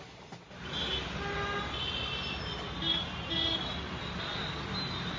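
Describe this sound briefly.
The tail of a freight train clacking over the level-crossing rails.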